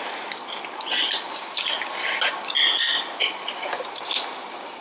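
Chewing and slurping of spicy instant noodles: irregular short, wet mouth sounds a fraction of a second to a second apart.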